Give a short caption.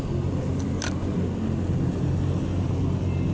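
A boat's outboard motor runs with a steady low hum.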